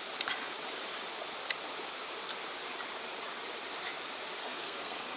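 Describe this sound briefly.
Stream water running steadily over rocks.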